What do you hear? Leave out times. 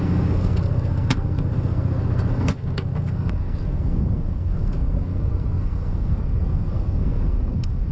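Fishing boat's motor running with a steady low drone, with a few sharp clicks and knocks scattered through it.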